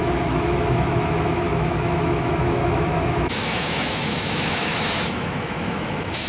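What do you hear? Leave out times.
Steady roar of a paint booth's ventilation.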